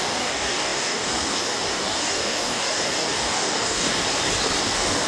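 Steady outdoor background noise: an even hiss with a faint, high, steady tone and no clear animal calls.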